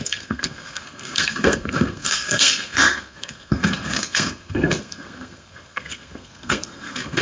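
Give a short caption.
Cardboard shipping box being opened by hand: packing tape and a paper label peeled and torn off, with the cardboard scraped, knocked and flexed in irregular bursts.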